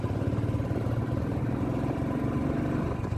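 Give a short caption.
Motorbike engine running steadily on the move along a rough road, with road noise.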